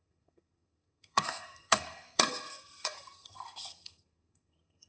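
A metal ladle knocking and scraping in a stainless steel pressure cooker pot and against a ceramic bowl as pork ribs are scooped out: four sharp clinks about half a second apart, starting about a second in, then lighter scraping.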